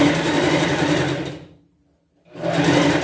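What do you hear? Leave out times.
Electric sewing machine stitching in five short runs, each speeding up and slowing down, with brief stops between as the fabric is folded and guided.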